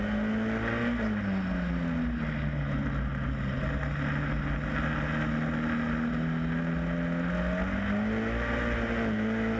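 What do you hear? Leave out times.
Onboard sound of a Superstox racing stock car's engine at speed.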